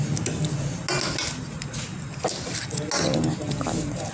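Several sharp, irregular clinks and knocks against a stainless steel mixing bowl as raw chicken pieces in adobo marinade are handled and mixed.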